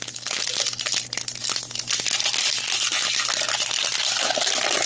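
Foil wrapper of a Pokémon trading card booster pack crinkling and tearing as it is pulled open by hand, a steady run of crackles.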